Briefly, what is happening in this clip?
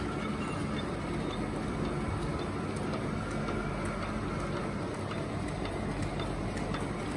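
Cube pressing and wrapping machine line running: a steady mechanical clatter.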